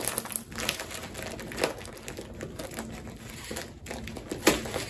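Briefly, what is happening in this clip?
Plastic or paper packaging being crinkled and pulled apart as a mailed plant parcel is unpacked by hand.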